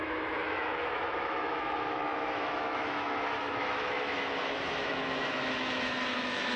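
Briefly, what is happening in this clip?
Antonov An-124's four Progress D-18T turbofan engines at takeoff thrust as the freighter lifts off and climbs out, growing louder as it nears.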